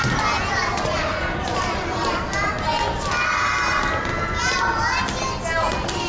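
A group of young children chattering and calling out together, many small voices overlapping at once.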